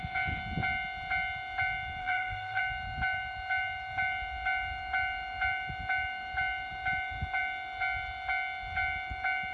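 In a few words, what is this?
crossing bell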